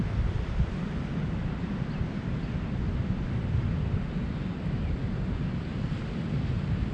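Surf washing steadily onto a sandy beach, with wind rumbling on the microphone.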